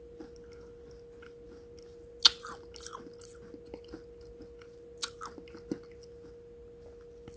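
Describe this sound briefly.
A person chewing clay close to the microphone: soft, irregular mouth clicks and crunches, with a few sharper crunches. A faint steady tone hums underneath throughout.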